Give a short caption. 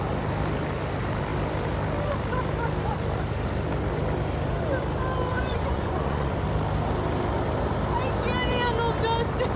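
A steady low engine drone from engines running on the airport apron, with faint distant voices.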